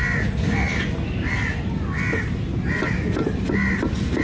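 A crow cawing over and over, a short call about every two-thirds of a second. From about three seconds in, a knife chops quickly on a wooden board as red onion is sliced, with sharp knocks.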